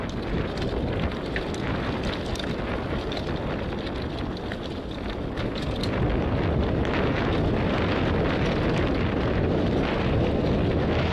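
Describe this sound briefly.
Wind buffeting the microphone over the rumble of a Merida AM400 mountain bike's tyres running fast over dirt and gravel, with frequent clicks and rattles from the bike and stones.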